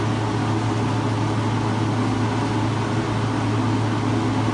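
Room tone: a steady low hum over a faint hiss, unchanging.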